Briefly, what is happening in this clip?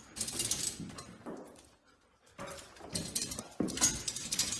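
Metal baby gate rattling and clanking in four bursts as dogs climb and jump against it, the last burst the loudest, with a metallic ring.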